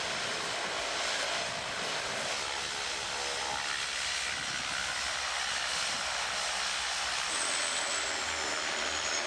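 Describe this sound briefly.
Floatplane turboprop engines and propellers running steadily and loudly, as a Twin Otter floatplane taxis on the water.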